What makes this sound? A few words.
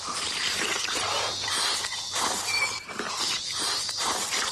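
eating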